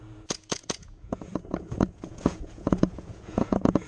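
A run of irregular sharp clicks and cracks, several coming in quick clusters of two or three, over a faint steady hum.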